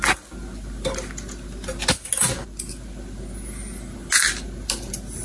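A small screwdriver and loose parts clicking and tapping against the sheet-metal chassis of a Nakamichi 480 cassette deck being taken apart: a handful of separate sharp clicks, the loudest about four seconds in, over a faint steady low hum.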